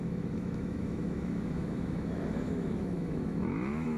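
Motorcycle engine running steadily while riding in a group of motorcycles. Its pitch dips and rises again a couple of times near the end as the throttle changes.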